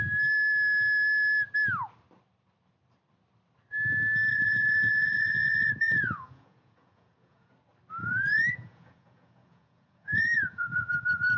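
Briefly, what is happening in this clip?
Snakehead fish-calling sound played back as an mp3.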